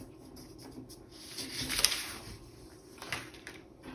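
Sheets of paper sliding and rustling softly against a paper-covered tabletop as they are moved, with a slightly louder swish about two seconds in.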